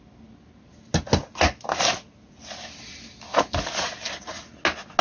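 Plastic DVD keep case being handled and opened: a scatter of sharp clicks and taps with brief rustling between them, the loudest snap near the end.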